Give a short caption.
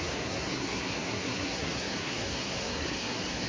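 Steady rush of ocean surf breaking on a sandy beach, mixed with wind, with two brief knocks.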